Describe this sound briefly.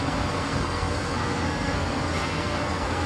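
Steady city street noise of passing vehicles.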